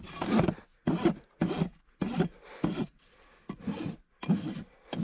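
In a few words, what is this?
hoof rasp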